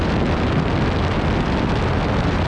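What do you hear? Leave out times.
Racing kart engine running hard at race pace, heard onboard with heavy wind noise on the microphone; a continuous loud drone whose pitch shifts slightly as the kart goes through the corners.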